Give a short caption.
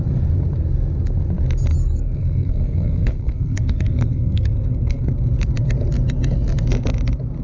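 Wind buffeting the microphone of a bicycle-mounted GoPro, over a steady deep rumble of tyres on asphalt while riding.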